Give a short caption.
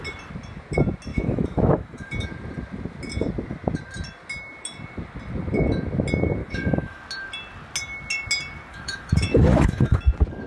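Wind chimes ringing in irregular, scattered strikes in gusty wind, with wind rumbling on the microphone in pulses.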